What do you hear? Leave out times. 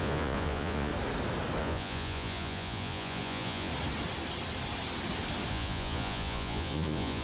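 Floodwater rushing in a river torrent: a steady noise of churning water.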